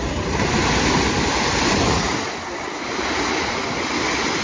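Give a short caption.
Heavy dump truck running.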